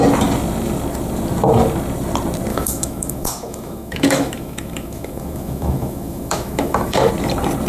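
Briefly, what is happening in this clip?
Plastic LEGO bricks clicking and knocking as they are handled and pressed together, in irregular sharp clicks and taps.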